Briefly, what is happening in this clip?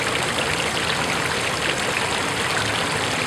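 Fountain jets of water, including one from a fish-shaped spout, splashing steadily into a shallow pool, with many small drips pattering on the surface.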